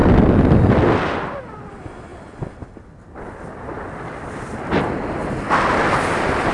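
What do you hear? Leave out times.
Wind buffeting the microphone of an action camera carried by a paraglider pilot in flight, rising and falling in gusts.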